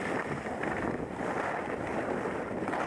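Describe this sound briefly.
Skis hissing and scraping over packed snow during a run, with wind rushing over the action camera's microphone.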